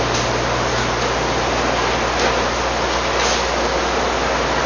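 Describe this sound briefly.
Steady hiss of room and microphone noise with a low electrical hum underneath.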